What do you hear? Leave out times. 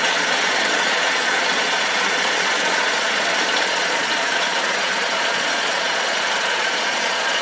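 Thickened coconut milk sizzling in a pan over low heat, a continuous even hiss. The solids have cooked down and the coconut oil is starting to separate.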